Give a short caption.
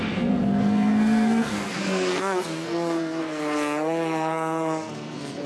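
Peugeot 306 rally car being driven hard around a tarmac circuit. Its engine revs climb and drop again and again as it accelerates out of corners and brakes into the next.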